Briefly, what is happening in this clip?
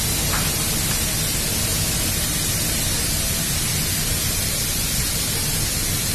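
Steady rushing noise throughout.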